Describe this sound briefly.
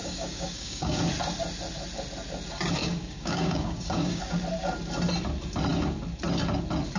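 Metal spatula and spoon scraping and clinking against a stainless steel wok as pork stir-fries in hot oil, with a steady sizzle under irregular sharp clacks of the utensils.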